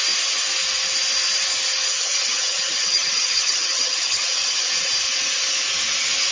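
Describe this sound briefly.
Angle grinder cutting and grinding the steel bars of a dog-cage frame.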